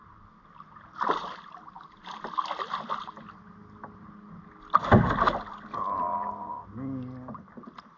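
Hooked fish thrashing and splashing at the surface beside a kayak in several bursts, the loudest a heavy splash about halfway through. Near the end a short wordless vocal sound from the angler.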